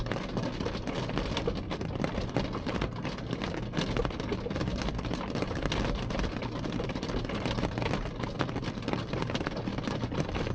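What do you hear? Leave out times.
Rain falling on a car's window glass, heard from inside the car: a steady patter of many small drop impacts over a low, constant rumble.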